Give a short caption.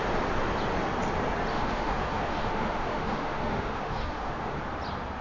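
Outdoor street ambience: a steady wash of background noise from traffic and air.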